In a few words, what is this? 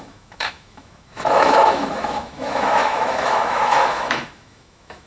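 handling noise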